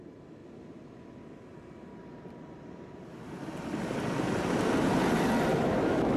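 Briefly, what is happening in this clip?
Fendt 724 tractor towing a Ravizza slurry tanker while spreading liquid digestate, heard approaching. The engine and spreader grow steadily louder.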